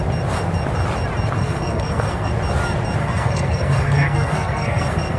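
Outdoor field ambience: a steady low rumble with faint distant voices and a few faint short chirps.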